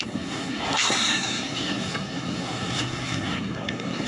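A cast with a baitcasting rod and reel: a sharp click of the reel, then a swish of the rod about a second in with a faint whirring that falls in pitch as line pays off the spool, and another sharp click near the end as the reel is engaged. Water lapping and wind run underneath.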